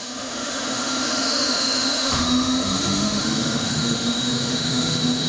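Shenandoah waste oil burner starting up: the blower motor spins up with a hiss and a high whine that rises and then holds steady. About two seconds in, a steady low rumble joins as the oil flame lights.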